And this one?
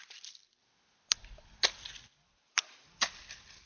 Sound effects > Natural elements and explosions
light falling cone on leaves
Dropped cone on the leaves. Location: Poland Time: November 2025 Recorder: Zoom H6 - XYH-6 Mic Capsule
autumn, field-recording, hit, impact, leaves, pine-cone, stereo